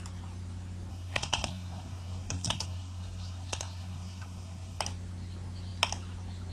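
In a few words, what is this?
keyboard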